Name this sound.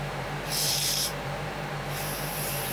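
spatula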